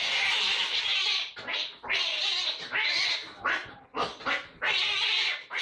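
Two domestic cats fighting: a string of loud, harsh screeches and hisses, one burst after another, the first and longest lasting over a second.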